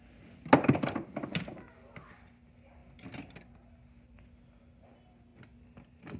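Hard household objects clattering and knocking as someone rummages through them: a loud cluster of knocks about half a second in, then a few lighter knocks and taps, over a faint steady hum.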